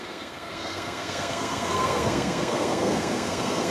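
A passenger train approaching and running past close below. Its rumble swells over the first two seconds and then stays loud.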